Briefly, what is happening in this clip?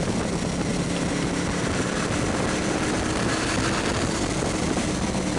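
Supercharged, fuel-injected AC Cobra engine at speed on a road course, heard from the open cockpit.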